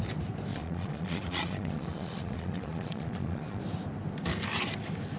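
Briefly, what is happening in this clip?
Filleting knife cutting a Spanish mackerel fillet away from the backbone and rib bones, with a few faint scrapes and clicks of the blade against bone over a low steady hum.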